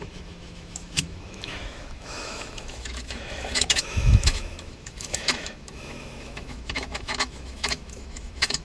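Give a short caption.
Scattered small clicks and scrapes of a knife trimming old silicone sealant from a tractor cab's window frame.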